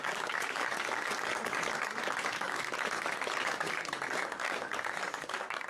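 Audience applauding, the clapping slowly dying away towards the end.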